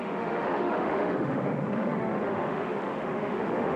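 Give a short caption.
Jet aircraft engine noise.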